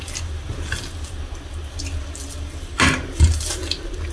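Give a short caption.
Soft dough being cut with a knife and pulled apart by hand on a granite counter: faint squishing and light ticks over a low steady hum.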